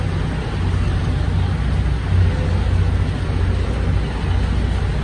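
Diesel engine of a Mercedes-Benz Arocs rear-loading garbage truck running with a steady low rumble.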